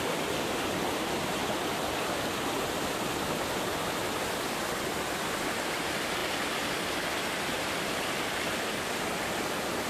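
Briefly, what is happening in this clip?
Stream water pouring over a low concrete weir and rushing through a rocky channel below: a loud, steady rush.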